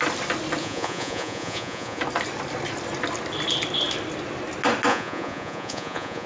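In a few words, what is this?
sizzling pan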